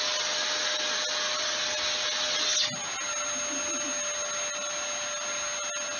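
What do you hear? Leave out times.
Canister vacuum cleaner running steadily with a high motor whine, its pitch shifting several times as the airflow through the wand changes.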